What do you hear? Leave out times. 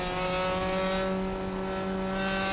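Mazda Miata race car's four-cylinder engine at racing load, heard from inside the stripped cabin. Its note climbs in pitch and breaks off or falls back several times as the car accelerates, shifts and lifts for corners, over steady wind and road noise.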